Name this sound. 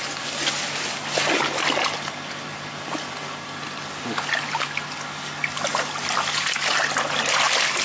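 water splashing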